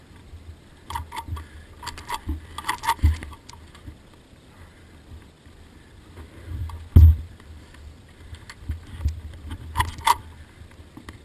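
Dirt bike clanking and knocking against rocks as it is worked through a boulder section, with a low rumble underneath. There are bursts of rattling clicks near the start and near the end, and one sharp, loud knock about six and a half seconds in.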